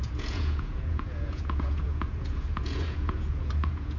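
Tennis balls knocking on a hard court: irregular sharp bounces and racquet strikes, several a second at times, over a steady low rumble.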